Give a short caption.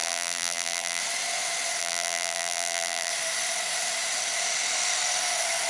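Toy quadcopter's four small electric motors and propellers running in flight: a steady high-pitched whine that hardly changes.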